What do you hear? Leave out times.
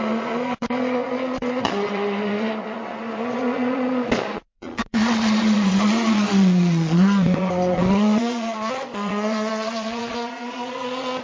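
Rally cars coming through a bend one after another, engines revving hard. Each engine's pitch drops and climbs again as the car brakes, downshifts and accelerates away.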